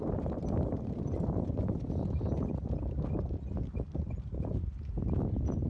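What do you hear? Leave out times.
Footsteps on rocky ground, a run of uneven knocks, under wind on the microphone.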